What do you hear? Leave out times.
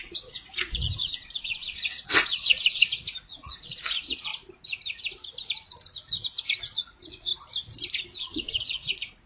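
Young chickens peeping.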